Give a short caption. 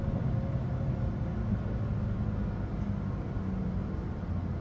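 Cabin sound of a Mercedes-Benz OC500LE bus running on its 12-litre six-cylinder turbocharged CNG engine through a ZF Ecomat automatic gearbox, heard from inside near the back.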